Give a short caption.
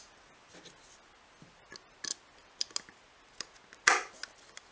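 Scattered small clicks and scrapes of plywood parts and a steel bolt and washer being handled while a plywood wheel is fitted onto its axle bolt.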